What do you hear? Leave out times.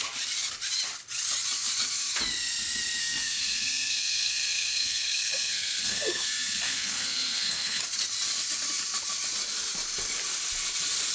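Lego Mindstorms NXT servo motors whirring as the robot drives, a steady geared whine with several high tones. It stops briefly a few times, and the whine shifts in pitch after each stop.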